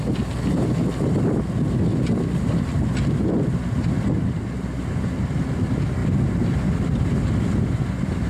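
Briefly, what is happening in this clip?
New Holland tractor engine running under load while pulling a reversible plough through the field, with wind buffeting the microphone.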